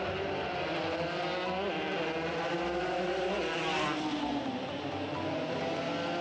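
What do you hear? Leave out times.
Several racing motorcycle engines accelerating hard down a street, their pitch climbing and dropping back with each gear change.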